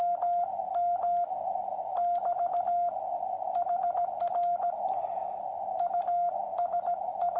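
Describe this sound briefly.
Morse code sidetone from a QRP Labs QCX transceiver: a single tone of about 700 Hz keyed in dots and dashes from an iambic paddle, over hiss from the receiver's narrow CW filter. The message thanks the other station and describes the rig: QCX at 4 W into an end-fed antenna. Faint clicks run through it.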